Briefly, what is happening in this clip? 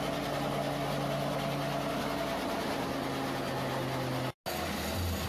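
Forage chopper (chaff cutter) driven by a small petrol engine running steadily at speed while fodder is fed in and chopped, its pitch dipping briefly a couple of times.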